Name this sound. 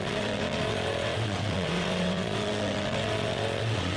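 motorcycle engine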